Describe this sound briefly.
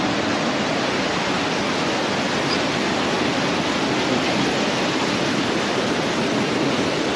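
Mountain stream rushing over rocks.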